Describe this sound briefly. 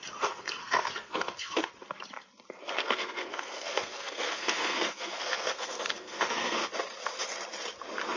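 Ice chunks coated in matcha and milk powder crunching and crackling as they are bitten and chewed.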